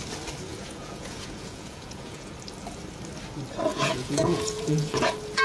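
Cumin seeds and bay leaves sizzling in hot oil in a large aluminium pot. From about three and a half seconds in, a steel ladle stirs and knocks against the pot several times, each knock ringing.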